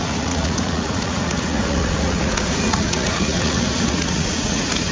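Steady rain falling, a constant hiss with scattered sharp drop ticks over a low rumble.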